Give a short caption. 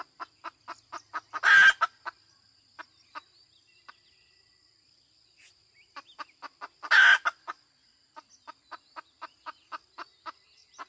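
Junglefowl hen giving the cackling 'ngekek' mating-solicitation call.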